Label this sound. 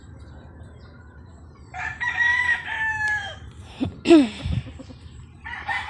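rooster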